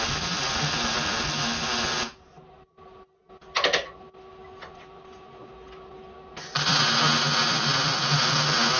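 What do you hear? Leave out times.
MIG (wire-feed) welder arc welding steel plates onto a truck frame rail.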